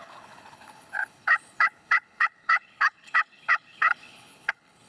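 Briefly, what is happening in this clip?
Wild turkeys calling.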